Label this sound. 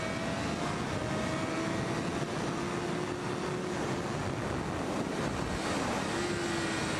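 motorcycle engine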